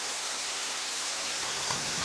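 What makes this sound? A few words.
wind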